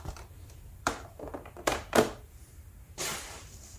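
Hard plastic CGC comic slabs being handled and set down on a stack: a few sharp clacks about a second and two seconds in, the last two loudest, then a brief rustle near the end.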